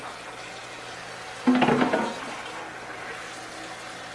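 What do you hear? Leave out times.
Water gushing and running into a stainless steel sink as soaked navy beans are drained and rinsed under the kitchen tap.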